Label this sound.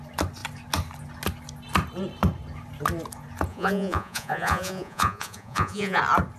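mortar and pestle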